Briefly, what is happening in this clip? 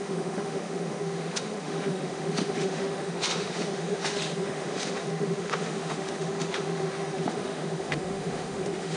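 A steady buzzing hum throughout, with irregular clicks and taps of footsteps on the trail scattered over it.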